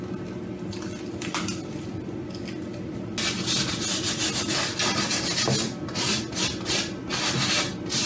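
Hand-held pad rubbing back and forth across the face of a thin wooden guitar top, quiet at first, then a quick run of scrubbing strokes, about two or three a second, from about a third of the way in.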